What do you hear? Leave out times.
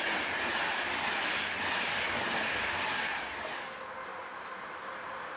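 Electric-hauled trains passing close by on electrified track, wheels clattering over the rail joints, with a steady whine over the running noise. Three separate passes cut together: a passenger train.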